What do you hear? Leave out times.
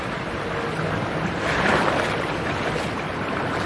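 Coastal cargo ship passing, its diesel engine a steady low drone under the wash of water. Wind gusts buffet the microphone several times.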